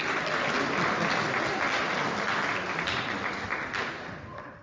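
An audience applauding, with a dense patter of many hands clapping that dies away over the last second or so.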